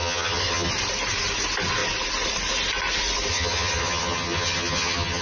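Chunks of lean beef sizzling in oil as they brown in an open pot, with a few light taps as a utensil turns the pieces over.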